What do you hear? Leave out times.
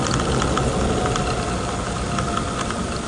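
Model railway locomotive running on the layout.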